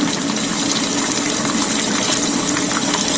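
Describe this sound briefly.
Water boiling in a pot with pacifiers in it, bubbling faintly and steadily.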